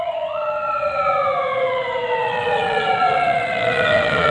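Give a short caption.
Street traffic noise.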